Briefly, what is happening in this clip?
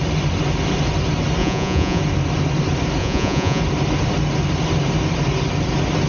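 Steady rush of air over a glider's canopy and cockpit in flight.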